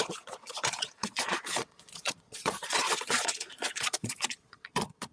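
Cardboard Yu-Gi-Oh! Legendary Duelists booster box being opened by hand: irregular scraping and rustling of cardboard with sharp taps and clicks. It dies down about four seconds in, leaving a few light clicks.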